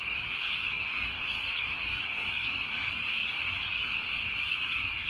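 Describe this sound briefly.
Steady night chorus of small calling animals: an even, high-pitched drone with no breaks or pauses.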